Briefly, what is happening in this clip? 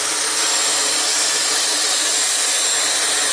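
Dyson Supersonic hair dryer running steadily, a constant rush of blown air aimed at the hair.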